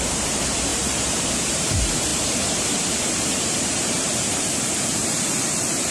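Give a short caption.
Steady, loud rush of water from a whitewater waterfall and rocky mountain torrent.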